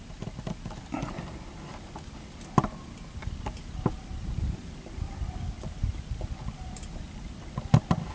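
Scattered soft clicks and knocks over a low rumble, with a sharper knock a little over two and a half seconds in and two close together near the end.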